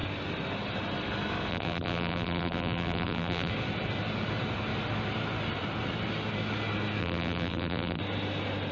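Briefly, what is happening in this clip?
Motorcycle engine running steadily at road speed, heard from on the bike with a constant rush of noise.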